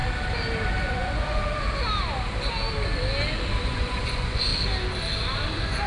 榮星公園, Taipei City - walking in the Park
Walking through the park in the morning, Traffic Sound, Environmental sounds
Binaural recordings
Taipei City, Taiwan, 27 February, ~07:00